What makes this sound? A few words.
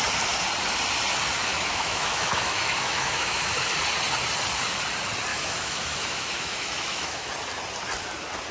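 wind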